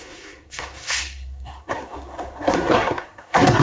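Items being handled and shifted in a plastic under-floor cargo storage compartment: a few separate rustling and knocking sounds, the last one starting sharply.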